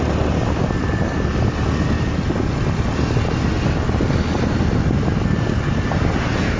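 Steady low motor rumble of a moving vehicle, with wind buffeting the microphone.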